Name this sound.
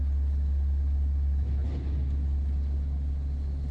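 truck engine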